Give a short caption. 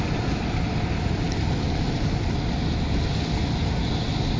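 Steady low engine rumble of a motorboat running on the river, mixed with wind noise on the microphone.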